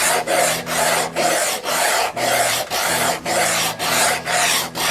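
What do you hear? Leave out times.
A wooden guitar backplate being hand-sanded in back-and-forth strokes on a sandpaper-covered sanding stick.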